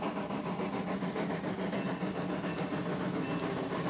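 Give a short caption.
A steam locomotive running by, its noise building.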